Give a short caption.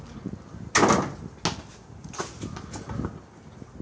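Soccer ball kicked.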